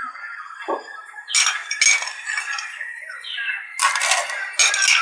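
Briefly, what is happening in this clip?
A metal spoon tapping and scraping against a china cup, knocking chopped nuts out into an enamel bowl: a few single clinks.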